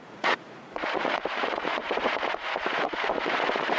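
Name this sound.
intercom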